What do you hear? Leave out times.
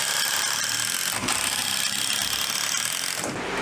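Cordless impact driver driving screws into wooden 2x4 framing, with clicks and knocks of the wood and tool being handled.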